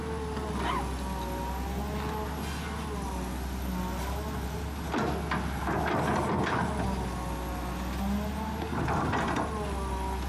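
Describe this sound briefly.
Kobelco SK200 hydraulic excavator's diesel engine running steadily, its note dipping and rising as the arm and bucket work.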